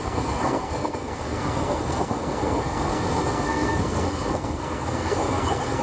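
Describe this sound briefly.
Kotoden 3000 class car No. 300, a vintage electric railcar with nose-suspended traction motors, coasting with the power off: a steady rumble and clatter of its wheels and running gear on the track.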